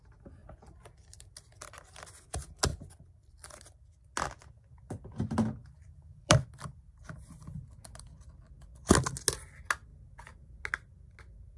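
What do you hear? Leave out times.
Hands handling a plastic tub of green slime and its snap-on lid: scattered sharp clicks and taps of the plastic.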